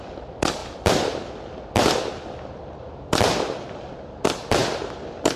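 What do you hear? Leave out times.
A 49-shot 20 mm firework cake (Mystery Strobe) firing.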